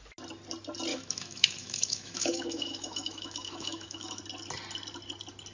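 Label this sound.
metal bowl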